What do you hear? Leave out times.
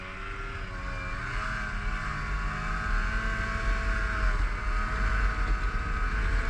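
Snowmobile engine running under way.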